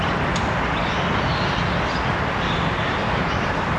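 Steady outdoor background noise with a low rumble, and faint short bird calls now and then.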